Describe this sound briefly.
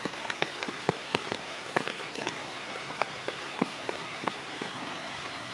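Light rain falling: a steady hiss with frequent sharp, irregular taps of individual drops.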